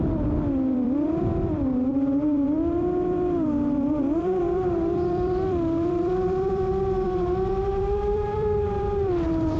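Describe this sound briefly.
FPV racing quadcopter's motors and propellers whining in flight, the pitch rising and falling over and over with the throttle, with wind rumble underneath.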